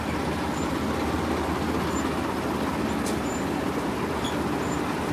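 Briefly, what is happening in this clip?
Self-propelled combine harvester running: first its diesel engine runs steadily with a hum.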